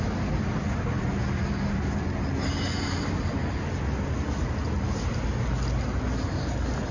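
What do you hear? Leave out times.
Steady low outdoor rumble with no distinct events.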